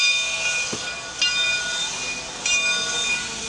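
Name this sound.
steam locomotive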